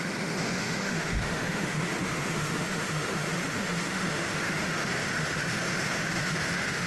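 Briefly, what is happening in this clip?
A small rocky creek.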